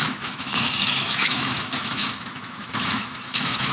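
Irregular rustling and crunching, with several short louder crackles through it.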